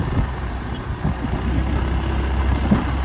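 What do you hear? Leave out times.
Road traffic heard from a vehicle moving along a busy city road, with the engines of motorcycles, buses and cars making a continuous noise.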